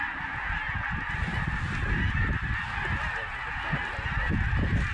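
Massed honking and cackling of a huge flock of Canada geese and snow geese circling over a decoy spread, merged into a steady continuous din. Irregular low rumbling on the microphone rises underneath, loudest near the end.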